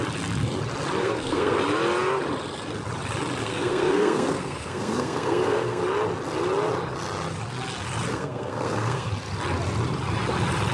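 Demolition derby cars' stock engines revving over and over, several engines at once, each rev a short rise and fall in pitch.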